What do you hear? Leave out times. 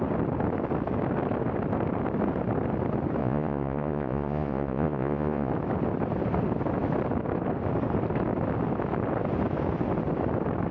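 Steady wind buffeting the microphone over rushing water as a Farrier F-82R trimaran sails at about ten knots through waves.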